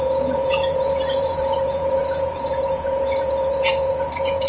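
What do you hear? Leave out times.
Kitchen knife shaving the peel off a firm, half-ripe Indian mango.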